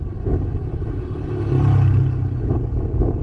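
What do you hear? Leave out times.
Small motorbikes and scooters riding past close by on a street, their engines running.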